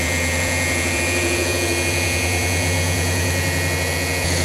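Cordless paint polisher running steadily, its foam pad working on car door paint: a constant motor hum with a thin high whine.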